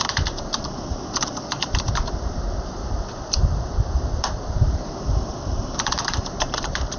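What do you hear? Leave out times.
Typing on a computer keyboard.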